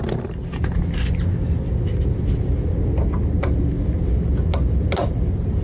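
Scattered light clicks and scrapes of a transom saver's strap and metal hook being handled and fastened on an outboard motor's lower unit, with the loudest click about four and a half seconds in.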